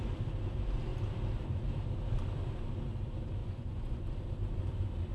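Steady low rumble of road and engine noise inside a Ford EcoSport's cabin as it drives slowly through city traffic.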